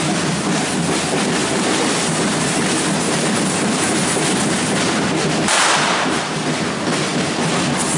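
Street correfoc: a loud, dense mix of hissing firework fountains and batucada drumming, with a fresh surge of hissing about five and a half seconds in.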